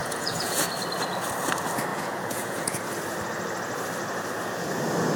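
Homemade black powder fountain burning with a steady hiss and faint crackles, growing slightly louder as it builds.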